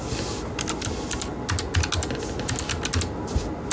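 Typing on a computer keyboard: irregular runs of sharp keystroke clicks as a word is typed in.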